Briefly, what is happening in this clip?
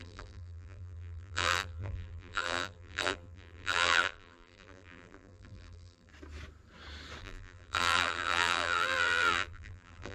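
Cordless drill-driver running in several short whirring bursts on a two-stroke brush cutter's carburetor mounting screws.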